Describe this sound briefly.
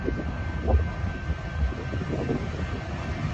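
Freight train rolling past: a steady low rumble of the cars.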